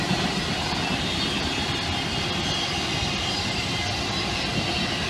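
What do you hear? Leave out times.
Autorack freight cars rolling past at steady speed.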